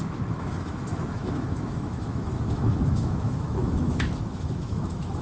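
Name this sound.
thunder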